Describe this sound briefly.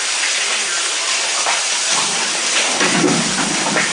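Steady hiss of barn background noise, with a few faint knocks.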